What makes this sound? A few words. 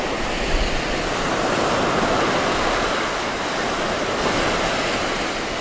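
ocean waves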